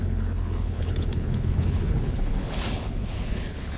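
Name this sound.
car engine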